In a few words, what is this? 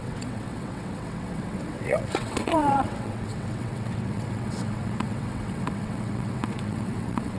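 tennis ball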